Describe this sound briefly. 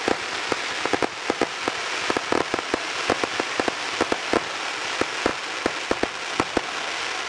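Consumer 1.4G aerial fireworks crackling.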